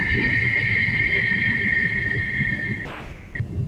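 One long, slow breath out, about three seconds, with a faint steady whistle in it.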